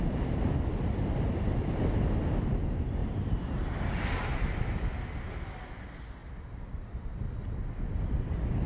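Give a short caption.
Wind buffeting the microphone and tyre noise of a BMW i3s electric car driving along a winding road.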